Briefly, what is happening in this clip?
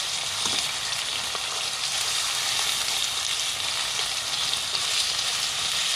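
Chicken breast pieces sizzling in sunflower oil and miso-mayonnaise sauce in a frying pan: a steady frying hiss, with a few light taps of wooden chopsticks against the pan as the pieces are turned.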